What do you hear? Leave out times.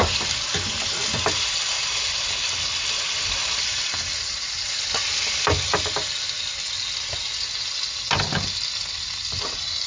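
Meat sizzling in a pan on a gas hob, a steady hiss, with sharp clinks of cutlery on a plate.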